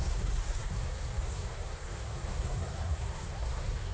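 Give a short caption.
Sea waves washing and breaking over rocks, a steady surf, with wind buffeting the microphone as a heavy low rumble.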